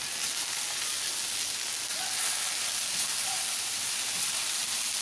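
Quarter-pound ground elk meatballs sizzling steadily on the oiled steel top of a Blackstone griddle set to high heat, as more meatballs are set down on it.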